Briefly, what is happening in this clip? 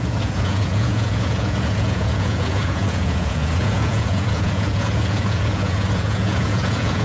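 Drag-race Chevy Camaro engines idling at the starting line, a steady low drone.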